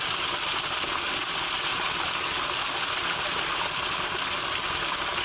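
Small waterfall splashing into a shallow rock pool: a steady sound of falling water.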